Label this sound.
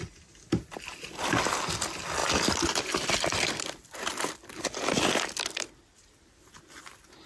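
rock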